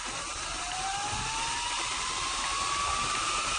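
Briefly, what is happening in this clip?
Small electric motor and gear drive of a radio-controlled crawler crane running.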